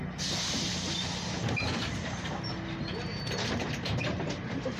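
MAZ-105 city bus standing at a stop with its diesel engine idling, a steady low hum. About half a second in, a sudden hiss of compressed air from the bus's pneumatic system starts and carries on, with scattered knocks and clatter over it.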